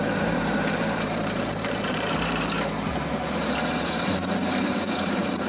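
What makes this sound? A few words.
drill press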